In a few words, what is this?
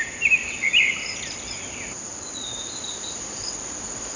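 insects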